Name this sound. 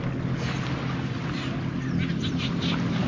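duck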